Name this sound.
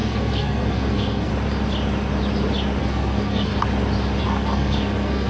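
bird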